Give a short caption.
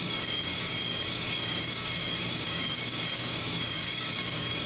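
A steady low hum.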